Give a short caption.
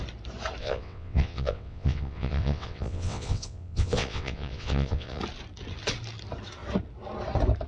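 Cardboard packaging being handled: boxes scraped and slid against each other, with rustling, crinkling and scattered light taps and knocks.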